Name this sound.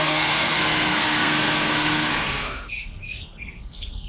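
angle grinder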